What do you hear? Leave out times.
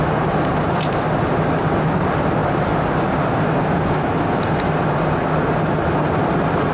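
Steady road noise inside a moving car at highway speed: tyre and engine drone with a low hum.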